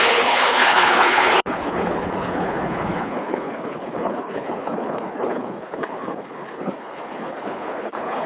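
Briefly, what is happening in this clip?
Aircraft sounds in three cuts. First comes a loud, deep rumble that stops abruptly. After a quiet stretch with a few knocks, an aircraft's engines swell to a loud, wavering run and cut off suddenly.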